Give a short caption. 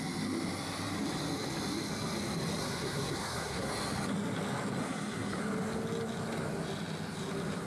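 Hornby Dublo OO-gauge model trains running on the layout track.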